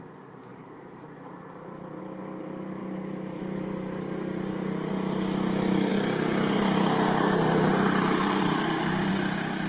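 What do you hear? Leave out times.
Motor vehicles passing on a road.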